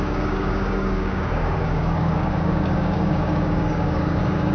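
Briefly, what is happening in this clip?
Case 2290 tractor's six-cylinder diesel engine running steadily under load while pulling a chisel plow through hard, dry ground.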